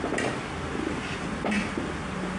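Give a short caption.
Metal forks and spoons clinking against ceramic plates and bowls during a meal: a few sharp, scattered clinks over a low room hum.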